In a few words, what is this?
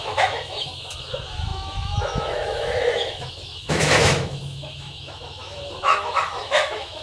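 rooster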